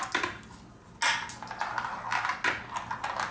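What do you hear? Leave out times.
Marbles rolling down the plastic chutes of a marble run standing in a water-filled glass tank, clicking and clattering against the track and each other. A few single sharp clicks come first.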